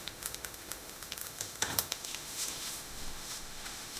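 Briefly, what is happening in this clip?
Cheesecake cream being piped from a plastic piping bag through a metal nozzle: soft wet squishes and scattered small clicks.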